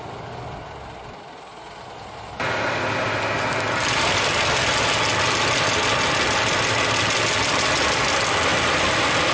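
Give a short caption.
Tractor engine and a tractor-drawn peat harvester with its elevator conveyor running steadily.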